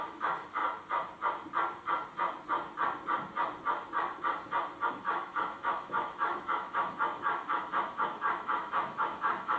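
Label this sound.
model locomotive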